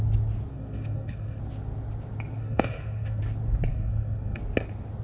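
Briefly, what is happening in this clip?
Pickleball rally.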